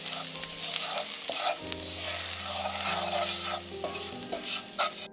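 Wooden spoon stirring and scraping diced onion, garlic and rice flour around a hot pan as they sizzle and fry. This is the flour being cooked into the softened onions and garlic for the sauce. The sound cuts off suddenly near the end.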